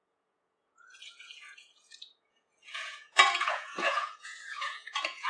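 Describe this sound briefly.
Wooden spatula stirring and turning raw chicken pieces in oil inside a stainless steel pressure cooker, knocking and scraping against the pot.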